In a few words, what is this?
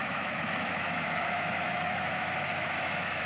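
combine harvester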